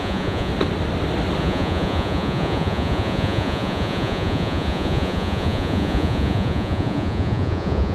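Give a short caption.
Steady wash of ocean surf breaking, with wind buffeting the microphone.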